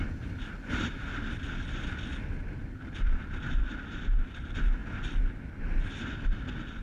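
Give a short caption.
Wind blowing across the camera microphone, swelling and easing, over repeated low thuds of footsteps on bare granite jolting the camera as its wearer walks.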